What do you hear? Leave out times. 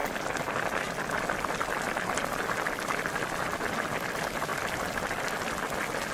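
Kangkong (water spinach) cooking in a wok of oyster sauce, the sauce bubbling and sizzling steadily with fine crackles.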